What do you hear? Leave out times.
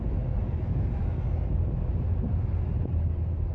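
Steady low rumble of a sightseeing bus driving through city traffic, heard from its upper deck, with passing road traffic mixed in.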